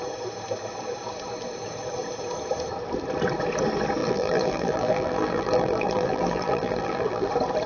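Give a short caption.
Muffled underwater noise picked up by a camera in a waterproof housing.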